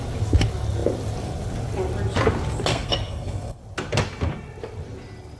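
A pot of sinigang (sour soup) at a rolling boil, bubbling and hissing, with several sharp knocks and clinks of a utensil against the pot; the boiling noise drops away about two-thirds of the way through.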